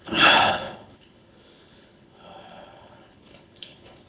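A man's sharp, noisy breath out about half a second in, a reaction to the sting of the hot raw red onion he is eating, followed by faint breathing.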